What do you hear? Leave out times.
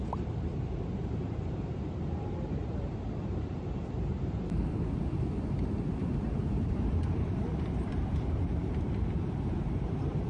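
Steady low rumble of jet airliner cabin noise, engines and airflow heard from a passenger seat.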